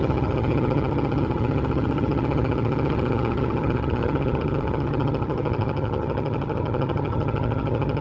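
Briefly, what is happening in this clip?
Motorcycle engine idling steadily with the bike stopped.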